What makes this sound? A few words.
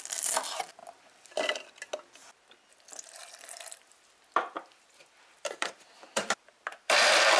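blender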